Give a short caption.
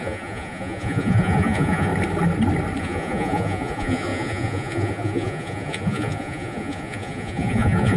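Underwater recording of scuba divers breathing through their regulators.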